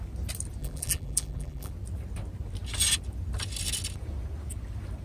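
Scattered light clicks and small rattles of fishing tackle being handled, with two short scraping bursts a little past halfway, the first the loudest, over a low steady rumble.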